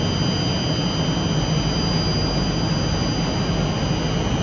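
Steady outdoor railway-station background noise: an even low rumble with a thin, high-pitched whine held on a few steady tones, and no distinct events.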